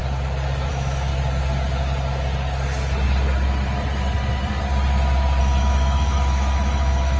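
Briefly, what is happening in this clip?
Sailboat's inboard engine running steadily under way: a constant low drone.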